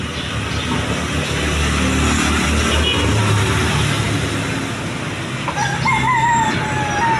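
A rooster crows once, about five and a half seconds in, a single wavering call lasting about a second and a half. Under it runs the low, steady hum of a Toyota minivan's engine, the van moving off slowly.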